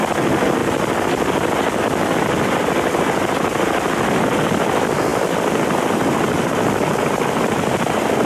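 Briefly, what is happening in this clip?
Helicopter overhead, its rotor and engine running in a loud, steady noise.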